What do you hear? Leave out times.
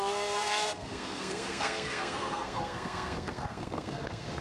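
Group C sports-prototype race cars, among them a Porsche 962, running past at racing speed one after another. The engine notes rise and fall in pitch over and over through the gear changes.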